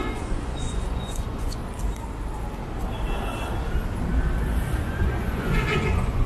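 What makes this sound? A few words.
siren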